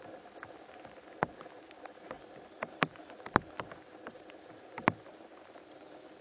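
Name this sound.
insects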